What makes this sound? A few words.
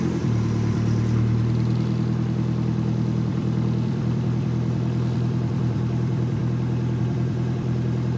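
car engine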